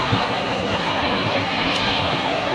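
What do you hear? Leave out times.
Jet airliner engines running steadily, a distant, even roar with no change in pitch.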